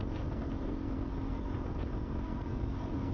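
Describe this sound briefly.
KTM 450 EXC Six Days' single-cylinder four-stroke engine running steadily under way, with wind noise on the microphone.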